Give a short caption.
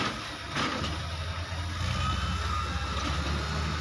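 Diesel engine of a wheeled log loader working under load, revving up and down as it lifts and carries a log.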